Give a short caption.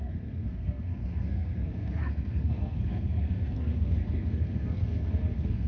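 Engines of vintage drag cars idling at the starting line, a deep, steady rumble that slowly grows louder, with people's voices faint in the background.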